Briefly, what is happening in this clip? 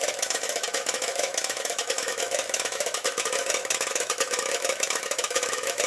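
Homemade rain-sound machine: a motor-driven shaft keeps popsicle sticks tapping rapidly on the lids of four plastic cups, a dense, steady patter meant to imitate rain on an iron roof.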